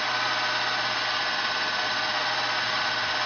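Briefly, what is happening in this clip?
Milling machine spindle running steadily with a steady whine of several fixed tones as a number 38 drill bit drills a small hole through bronze.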